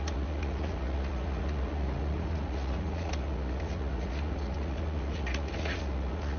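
Steady low hum over a constant hiss of background noise, with a few faint rustles and taps from a sheet of paper being handled and folded on a desk, a cluster of them about five and a half seconds in.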